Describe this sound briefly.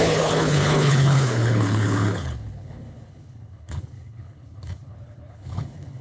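A super stock gas pulling truck's engine running loud at full throttle as it drags a weight-transfer sled. The pitch wavers.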